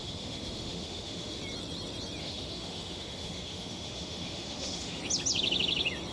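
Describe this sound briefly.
Snail kite calling.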